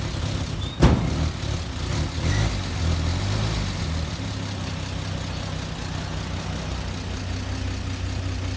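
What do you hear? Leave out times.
1949 Chevrolet pickup's straight-six engine running.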